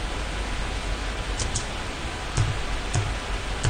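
A few faint, sharp clicks, about five, spaced irregularly over near-silent room tone.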